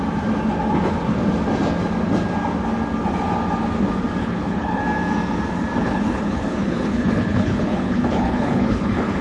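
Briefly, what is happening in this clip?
Inside a London Underground 1996 Tube stock car accelerating at speed: the rumble of wheels on rail with scattered clicks over rail joints, a steady low hum, and a faint high whine from the traction equipment that slowly rises in pitch. The running noise grows a little louder as the train picks up speed.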